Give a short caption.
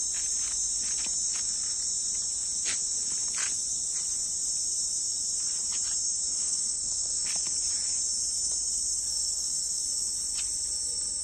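A steady, high-pitched chorus of insects, with a few faint scattered clicks.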